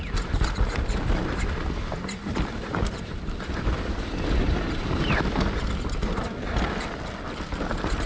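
Scott Gambler downhill mountain bike descending a muddy, rocky trail: wind rushing over the microphone, tyres rolling through dirt and over rocks, and the chain and frame rattling with frequent clicks and knocks.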